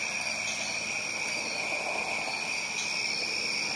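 Crickets trilling steadily in the background, one continuous high-pitched note that does not change.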